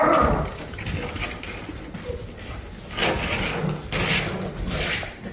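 Several puppies yipping. One sharp yelp comes about a third of half a second in, then a few softer yips and whines follow in the second half.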